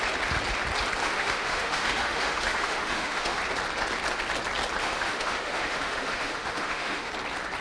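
Conference audience applauding, a dense, steady clapping that slowly tapers off near the end.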